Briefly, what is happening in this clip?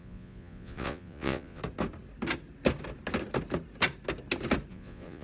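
Irregular plastic clicks and knocks from an HP Laser MFP laser printer's parts being handled.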